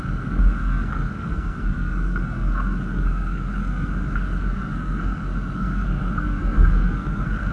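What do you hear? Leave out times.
Toyota Land Cruiser FZJ80's straight-six engine running at low speed as the truck crawls over a rocky dirt trail, a low rumble with a steady high-pitched hum and occasional knocks from the rough ground.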